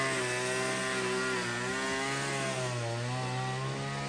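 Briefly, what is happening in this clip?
Tractor engine running steadily, a continuous engine drone whose pitch wavers slightly up and down.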